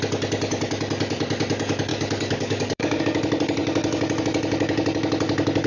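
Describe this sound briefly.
Royal Enfield Bullet's freshly rebuilt single-cylinder four-stroke engine running steadily on its first start-up after the rebuild, with an even, rapid beat.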